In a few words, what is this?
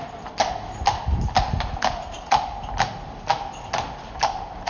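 horse hooves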